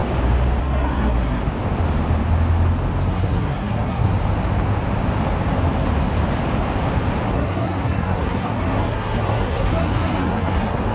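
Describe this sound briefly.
Rain and city traffic on a wet street: a steady hiss of rain and tyres.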